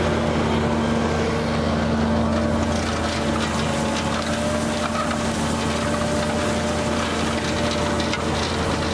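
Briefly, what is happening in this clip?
Tractor engine running steadily under load while pulling a cultivator through the soil, cutting off suddenly.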